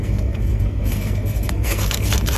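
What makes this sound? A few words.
plastic packaging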